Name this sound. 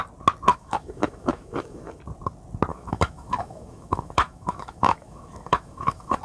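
chalk chewing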